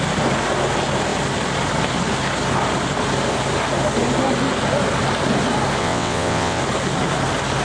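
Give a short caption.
Fire hoses spraying water streams, a loud steady rushing hiss, over the steady hum of fire apparatus engines running.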